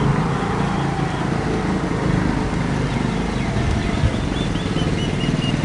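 Small motorbike engine running steadily as the mini bike rides up and passes close by.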